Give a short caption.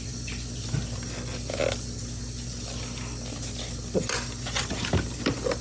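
Scattered light clicks and knocks of a die-cast model car and its plastic display base being handled and turned.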